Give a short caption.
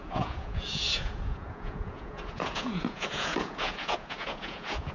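Tennis balls struck by rackets during a doubles rally: sharp, irregular pops of ball on strings, with bounces and scuffing footsteps between them.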